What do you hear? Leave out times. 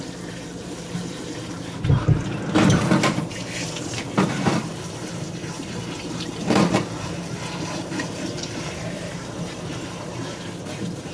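Kitchen faucet pull-down sprayer running, water spraying through hair and splashing into a stainless steel sink as shampoo is rinsed out.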